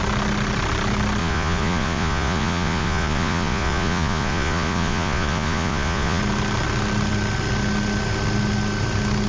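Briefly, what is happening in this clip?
Helicopter in flight, heard from aboard.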